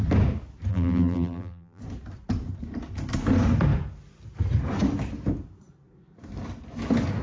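Wooden wardrobe drawers being slid open and pushed shut about five times, each a short sliding rumble with a knock as it stops.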